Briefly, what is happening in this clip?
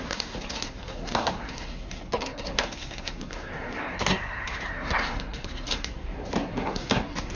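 Thin plastic parts bags crinkling and scissors snipping, with sharp clicks of plastic toy fence pieces being fitted together.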